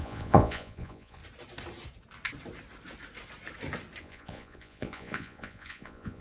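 Flat-coated retriever puppy and a Prague ratter play-fighting: soft scuffling of paws and bodies with scattered light knocks, and a thump about half a second in.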